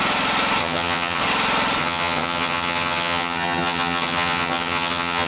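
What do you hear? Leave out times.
Small petrol engine running steadily as it drives a homemade vertical wood splitter.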